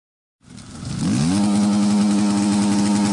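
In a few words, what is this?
motorcycle engine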